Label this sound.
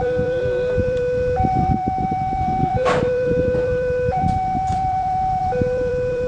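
crossing alarm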